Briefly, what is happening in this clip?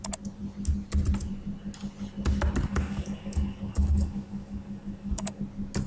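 Computer keyboard typing: scattered keystroke clicks in short runs with pauses between, over a steady low hum.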